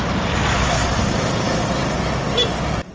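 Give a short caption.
Heavy trucks and a bus passing close in slow traffic: engines running with a deep steady drone over road noise.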